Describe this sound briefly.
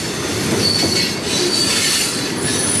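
Freight train hopper cars rolling past: a steady rumble and rattle of steel wheels on rail, with brief high-pitched wheel squeals now and then.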